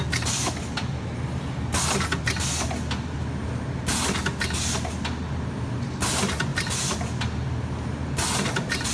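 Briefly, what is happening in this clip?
Pneumatic shaped-sachet form-fill-seal packing machine running: a steady low hum.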